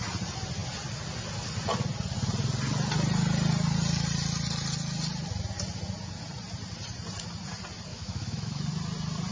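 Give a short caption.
Low drone of a motor vehicle engine running nearby.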